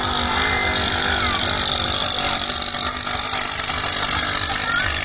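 Engine of a racing drag boat running at high revs, a buzzing motor noise that swells loudest about halfway through.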